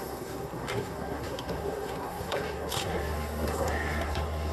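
Metal clinks and clicks of a lug wrench on a car's wheel lug nuts as they are loosened, a handful of separate sharp clicks spread over a few seconds. A low rumble comes in underneath about a second in.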